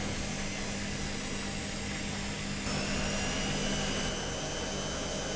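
Candy GrandÓ GO145 front-loading washing machine running, a steady motor hum and whine. About two and a half seconds in it grows louder, with a slightly rising whine, then settles back about a second and a half later.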